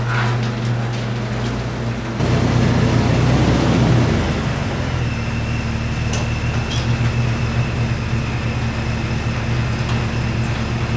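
Jeep engine running at low speed as the Jeep reverses into a garage: a steady low engine note that grows louder about two and a half seconds in for a second or two, then settles back.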